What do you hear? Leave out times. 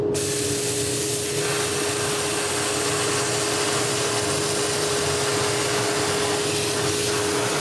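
BestArc BTC500XP plasma cutter cutting quarter-inch steel plate: a steady hiss of the arc and air with a constant hum.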